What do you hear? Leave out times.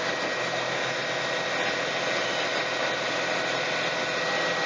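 Vögele Super 1800 asphalt paver running steadily, heard close up from its operator's platform: constant engine noise with a steady high whine over it.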